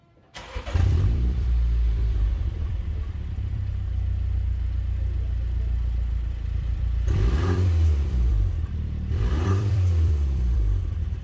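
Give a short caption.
Mini Cooper S turbocharged four-cylinder heard at the tailpipes of an aftermarket cat-back active exhaust with carbon-fibre twin tips.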